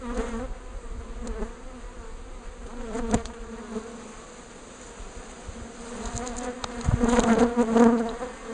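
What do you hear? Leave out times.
A swarm of honeybees buzzing around an open hive, a steady hum with individual bees passing close by, their pitch wavering as they fly past. A few sharp clicks sound now and then.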